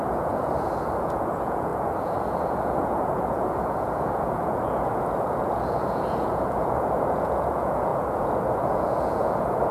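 Steady outdoor background noise: an even, unbroken rumble with no distinct events.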